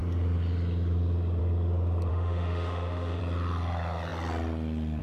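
Full-size single-engine high-wing light plane taking off at full power, its piston engine and propeller droning steadily; the pitch drops as it passes close by about three and a half to four and a half seconds in.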